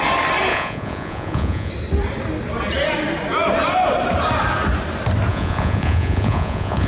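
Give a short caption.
Basketball game in a gym: the ball bouncing on the hardwood floor as it is dribbled.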